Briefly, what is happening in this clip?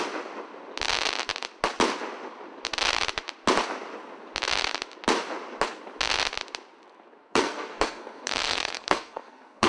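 Fireworks display.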